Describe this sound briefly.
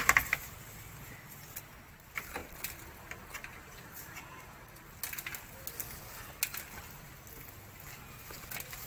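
Small clicks and rustles of hands pulling weeds and handling leaves and soil in potted plants.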